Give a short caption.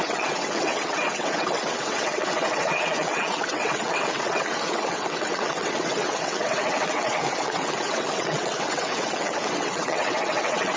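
Frogs calling from flooded rice paddies.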